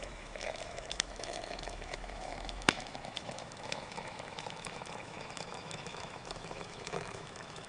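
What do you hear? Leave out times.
Gas camp-stove burner burning with a low steady hum and a few clicks.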